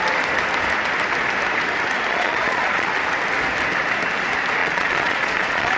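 Large theatre audience applauding steadily, with whoops and cheers starting to rise near the end.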